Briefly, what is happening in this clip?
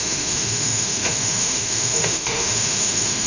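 Diced onion sizzling steadily in hot vegetable oil and pork fat in a large pot, with a few scrapes of a spoon stirring it.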